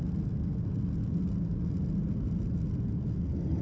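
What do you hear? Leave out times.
Steady low roar of a Boeing 737-800's CFM56 jet engines and rushing air, heard from inside the cabin.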